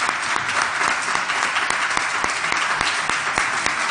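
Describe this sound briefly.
Audience applauding, with one clapper close by keeping up steady, quick, sharp claps.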